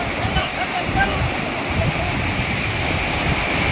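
Sea surf washing in over a rocky shoreline, with wind rumbling on the microphone. Faint distant voices sound through the noise in the first second or so.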